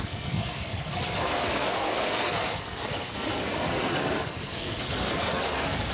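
Wind rushing over the microphone mixed with the hiss and scrape of sliding down a ski run through wet spring slush, swelling and easing every second or two.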